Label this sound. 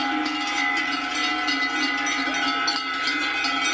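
cowbell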